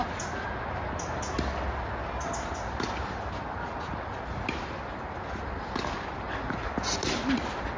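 Tennis rally: the ball struck by rackets and bouncing on the court, sharp pops about every second and a half, the loudest about six and a half seconds in.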